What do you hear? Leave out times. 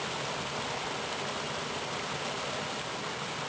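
Steady rush of a small cascade and rocky stream pouring over and around boulders.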